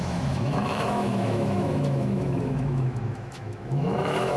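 Exhaust of a 2021 Nissan Titan's 5.6-litre V8, run through true duals with an X-pipe and Flowmaster Super 10 mufflers, being revved: the pitch climbs about half a second in and holds, eases off briefly, then climbs again near the end.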